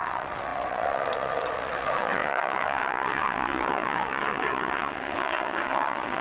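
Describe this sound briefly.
Dassault Mirage 2000 fighter's single SNECMA M53 turbofan engine running at display power, a loud jet noise that swells and sweeps up and down as the jet manoeuvres overhead.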